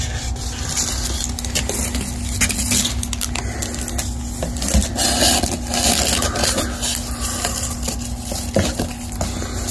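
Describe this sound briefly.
Irregular scratching and rustling on a cardboard box as a cat paws at it from inside, with scattered sharper scrapes and clicks.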